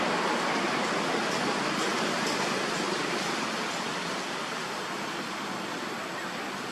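Steady rushing of flowing muddy rainwater, an even hiss that slowly grows quieter.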